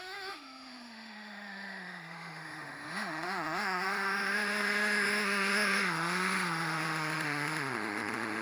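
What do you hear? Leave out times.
Traxxas T-Maxx RC truck's small nitro glow engine running.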